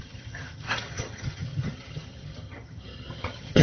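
Cardboard trading cards being handled and flipped over a desk: a faint rustle with scattered light clicks. Near the end a man's voice starts loudly.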